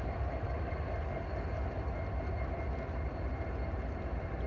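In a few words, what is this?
diesel locomotive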